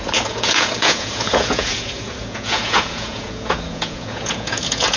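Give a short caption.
A cardboard trading-card hobby box being opened and a foil card pack crinkled and torn open, in a run of irregular crackles and clicks as the cards are handled.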